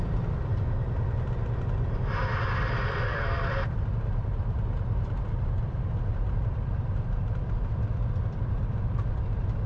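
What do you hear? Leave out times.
Cab-interior drone of a Peterbilt 379's CAT C15 diesel cruising down the road.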